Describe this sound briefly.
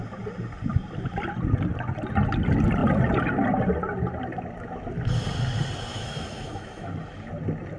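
A scuba diver breathing through a regulator underwater.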